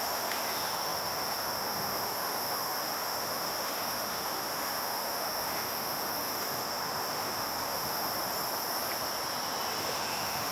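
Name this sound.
insects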